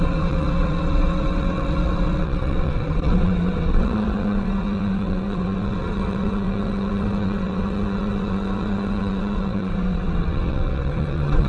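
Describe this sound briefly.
Aprilia Tuono motorcycle engine running at speed over wind rush.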